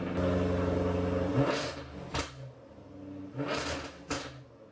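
2016 Jaguar F-Type R's supercharged 5.0-litre V8, just jump-started, running and revved twice. Each time the revs fall, the exhaust gives two loud sharp pops.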